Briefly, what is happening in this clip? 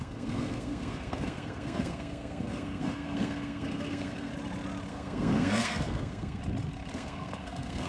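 Off-road dirt bike engines revving and bogging as riders work over obstacles.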